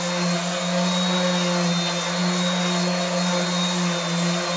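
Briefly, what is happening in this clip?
Hyper Tough electric random orbital sander running steadily with 120-grit paper on fiberglass: a continuous motor hum under the hiss of the sanding disc.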